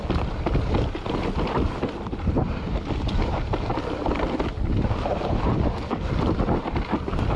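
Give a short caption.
Wind buffeting the camera microphone of a mountain bike riding a forest dirt trail, mixed with the tyres rumbling over the rough ground and the bike rattling. It is continuous and uneven, rising and dipping with speed.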